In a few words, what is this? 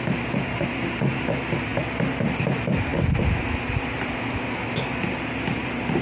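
cutlery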